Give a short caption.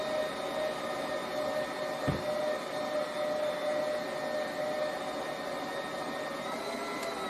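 Electric stand mixer motor running at a steady speed with an even whine, mixing a soft yeast dough of flour, eggs and butter.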